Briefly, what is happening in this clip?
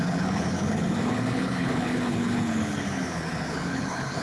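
Off-road 4x4 engine revving up and easing off in several long waves under load, working to free a UAZ stuck in a flooded mud hole.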